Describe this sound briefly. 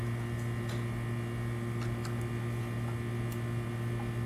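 Steady electric hum of an industrial sewing machine's table motor running idle.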